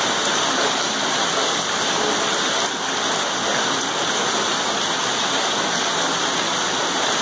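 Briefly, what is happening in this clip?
Steady rain falling, an even hiss of drops that holds without a break.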